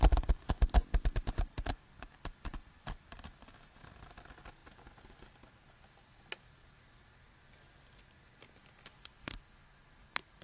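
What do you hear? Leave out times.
Small objects tapped and handled right against the microphone.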